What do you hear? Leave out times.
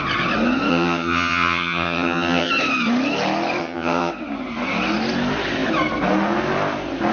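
Cars spinning donuts on asphalt.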